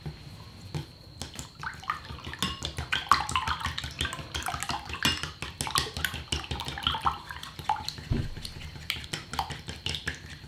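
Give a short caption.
Wooden chopsticks beating three raw eggs in a glass bowl: rapid clicking of the chopsticks against the glass with wet sloshing of the egg.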